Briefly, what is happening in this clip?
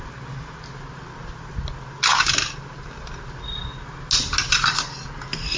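Stainless steel Prestige Clip-on pressure cooker being handled: scattered metal clinks and knocks from the pot and its lid.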